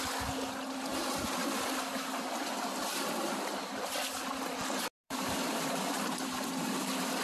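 Shallow lake water lapping and splashing at a sandy shore as a person and a small dog wade through it, over a steady low hum. The sound drops out for an instant about four and a half seconds in.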